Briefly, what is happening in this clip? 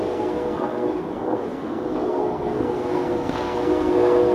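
Boat engines running with a steady droning hum over wind rumble on the microphone.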